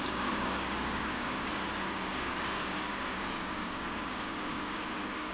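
Steady background hiss with a faint low hum underneath, even and unchanging, with no distinct sounds standing out.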